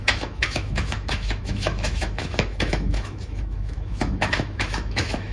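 Tarot cards being shuffled by hand: a quick run of soft card flicks and slaps, with a brief lull about two thirds of the way through.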